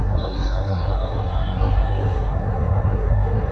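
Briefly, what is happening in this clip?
A steady low background hum, with a few faint, short higher-pitched sounds now and then.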